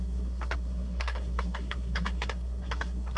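Chalk tapping and scratching on a blackboard as equations are written, in quick irregular clusters of short clicks. It is faint, over a steady low hum.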